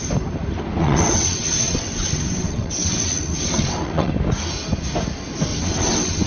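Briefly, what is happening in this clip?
Pakistan Railways Green Line Express passenger train running: a steady rumble of wheels on the rails, with high-pitched squealing coming and going throughout.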